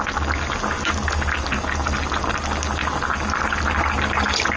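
Tuna kimchi stew bubbling in a pot, a dense, irregular run of small pops and crackles over a steady low hum.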